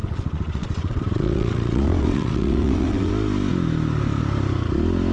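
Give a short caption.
Dirt bike engine running hard, its pitch repeatedly rising and falling as the throttle is opened and closed and the gears change.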